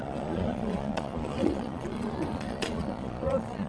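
People talking in the background over a steady rushing noise, with a couple of sharp knocks of a long metal stirring paddle against a large aluminium cooking pot.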